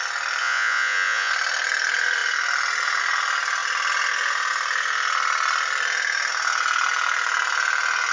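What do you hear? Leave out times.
Tin pop-pop (putt-putt) steam boat running, its candle-heated boiler pulsing steadily.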